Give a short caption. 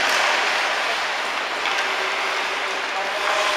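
Ice hockey rink during play: a steady hubbub of voices with several sharp knocks of sticks, puck and boards.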